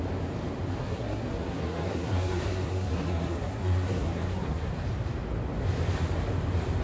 Sound effects > Vehicles
Train passing Over Bridge 2
Train passes overhead. Recorded from under a concrete bridge.
bridge, locomotive, rail, railroad, railway, train